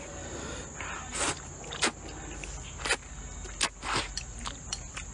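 Close-up eating of sweet potato vermicelli: a few loud slurps of the noodles between quieter chewing, with sharp lip smacks in between.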